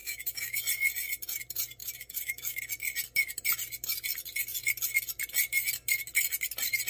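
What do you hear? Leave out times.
A fork whisking eggs in a bowl.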